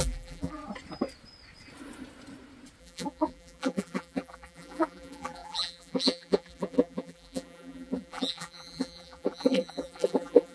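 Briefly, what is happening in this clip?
Hens clucking softly and giving short high trilling calls, with runs of quick light tapping.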